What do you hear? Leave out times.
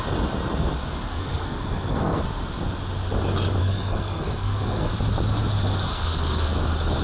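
Street traffic.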